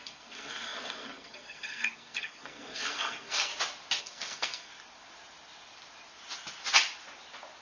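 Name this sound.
bandsaw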